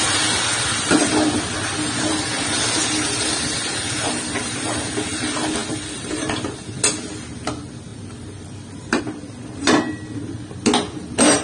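Water poured into a hot pan of frying curry, hissing and sizzling, then slowly dying away over about seven seconds. A metal spatula stirs and knocks against the pan, with several sharp knocks in the last five seconds.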